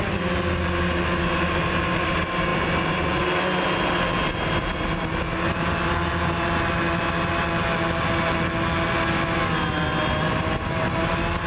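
DJI Phantom quadcopter's motors and propellers running in flight as a steady, loud whine made of several tones, heard from the camera on board. The pitch shifts as the motors change speed right at the start and again about nine and a half seconds in.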